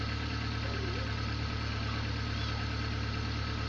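Car engine idling steadily, heard close up in the open engine bay. This is the engine sent in with a complaint of an annoying noise and unstable running.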